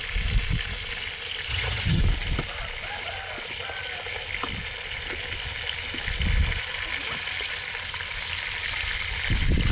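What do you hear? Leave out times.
Battered small shrimp and fish frying in hot oil, a steady sizzle. A few dull low thumps break in.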